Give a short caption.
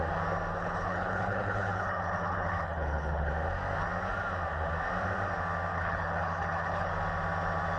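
Blade 350QX quadcopter's four electric motors and propellers running steadily, heard muffled through the GoPro mounted on the drone itself. Several tones waver up and down in pitch as the motors speed up and slow down to hold the drone in the air.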